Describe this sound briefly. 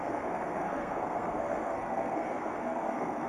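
Creek water rushing and splashing over rocks and small cascades, a steady, loud wash of noise.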